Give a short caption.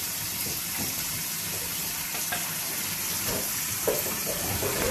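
Water running steadily from a Moen kitchen faucet into the sink.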